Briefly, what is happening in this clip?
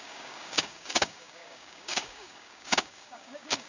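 Sheaves of rice stalks being beaten by hand against a slatted wooden threshing bench to knock the grain loose. About nine sharp cracks come at uneven intervals from several people striking in turn, some nearly doubled.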